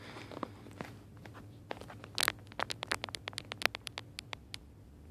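Irregular run of sharp clicks and crackles as RCA cable plugs are connected to a car amplifier's inputs, with one louder crack about two seconds in.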